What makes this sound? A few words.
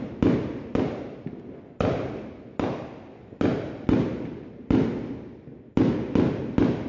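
fireworks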